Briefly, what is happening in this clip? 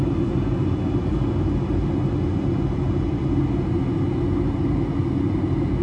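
Steady in-flight cabin noise of a jet airliner: an even, deep rush of engine and airflow noise with a faint steady high whine over it, unchanging throughout.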